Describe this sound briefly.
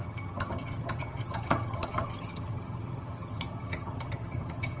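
A spoon stirring ice cubes in glasses of cold sharbat, with scattered clinks and taps of spoon and ice against the glass.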